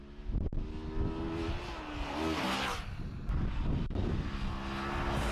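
Motorcycle engine running as the bike rides toward and past, its note falling as it goes by about two and a half seconds in.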